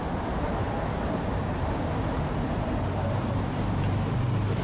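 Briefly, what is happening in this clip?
Road traffic on a wet city street: a steady hiss of tyres and engines.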